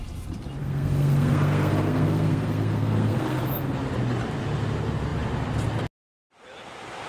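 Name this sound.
car engine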